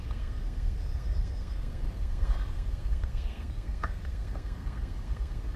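Small birds calling outdoors: a quick trill of high chirps about half a second in, then scattered short calls, over a steady low rumble.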